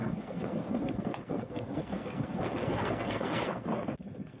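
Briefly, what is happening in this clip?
Mountain bike ridden down a rough trail, heard through a helmet-mounted microphone: wind buffeting the mic over the rumble and rattle of tyres and bike on the ground.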